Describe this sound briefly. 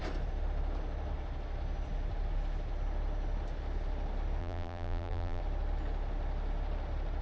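Heavy rotator tow truck's diesel engine running steadily at a constant speed, a deep even rumble.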